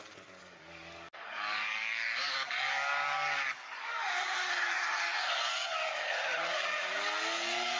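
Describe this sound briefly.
Mazda RX-7 FD3S's turbocharged 13B rotary engine revving up and down repeatedly through drift runs, with tyres squealing and skidding.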